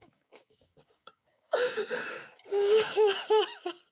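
A person laughing hard: a breathy wheeze about halfway through, then three short pitched hoots of laughter near the end.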